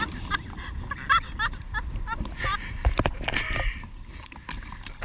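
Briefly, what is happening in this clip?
A person laughing uncontrollably in short, high-pitched, honking bursts, over wind buffeting the microphone.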